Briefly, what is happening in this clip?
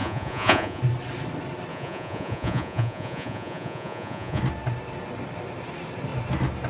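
Haas SL-10T CNC lathe running.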